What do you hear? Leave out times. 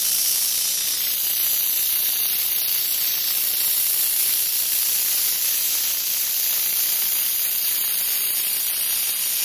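Handheld laser welding gun running a weld along a steel plate.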